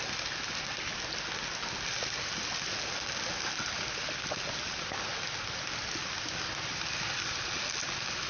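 Shrimp sizzling on a hot stone slab over a wood fire: a steady hiss, with a few sharp crackles from the fire.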